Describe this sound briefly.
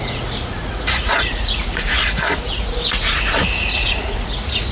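Small birds chirping throughout.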